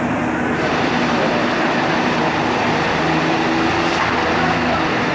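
Cat 325D excavator's diesel engine running steadily as it works over a tipper truck, its engine note strengthening about halfway through, with a few faint knocks near the end.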